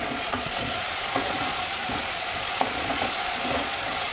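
Ground onion-tomato-cashew paste sizzling steadily in hot butter in a kadai while it is stirred with a spoon, the spoon clicking lightly against the pan a few times.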